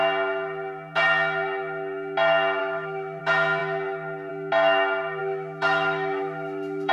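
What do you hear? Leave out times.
A single church bell tolling steadily.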